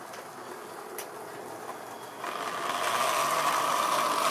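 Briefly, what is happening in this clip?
Tri-ang OO-gauge model diesel locomotive running along the track hauling a brake van: a steady electric-motor whirr and whine with wheel and track rattle.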